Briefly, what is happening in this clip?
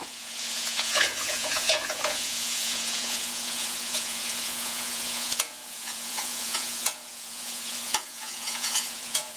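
Diced onions sizzling in melted butter in a stainless steel skillet, stirred with a fork that scrapes and clicks against the pan. The sizzle is loudest just after the onions go in and settles lower as they cook.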